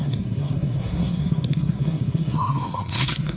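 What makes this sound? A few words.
bird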